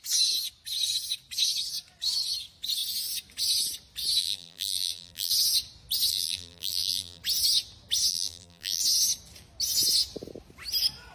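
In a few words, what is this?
animal call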